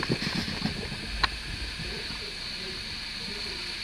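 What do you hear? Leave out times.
Steady hiss of a small camcorder's microphone.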